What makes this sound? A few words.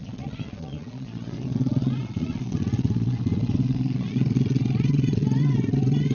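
motorcycle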